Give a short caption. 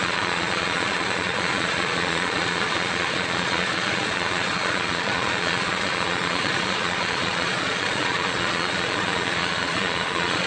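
Marshall 702 tractor's diesel engine running steadily while it drives a trailed Kverneland UN7512 bale wrapper, which turns a round bale and wraps it in film.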